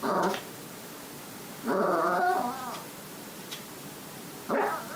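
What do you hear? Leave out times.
Chihuahua vocalizing in about six short, whiny grumbling calls that waver in pitch.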